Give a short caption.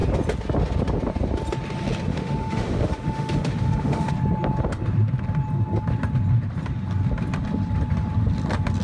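Chance Rides C.P. Huntington amusement-park train running along its narrow-gauge track, heard from on board: a steady low rumble with frequent sharp clicks of the wheels over the rail joints.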